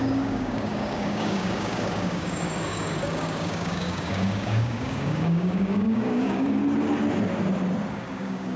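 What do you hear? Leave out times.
Supercar engines in slow city traffic, among them a Lamborghini Aventador's V12, rising and falling in pitch as they rev.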